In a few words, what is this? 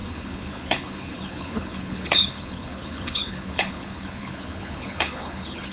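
budgerigar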